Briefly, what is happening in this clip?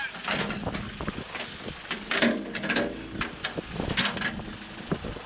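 Ford backhoe's diesel engine running steadily under gusty wind buffeting the microphone.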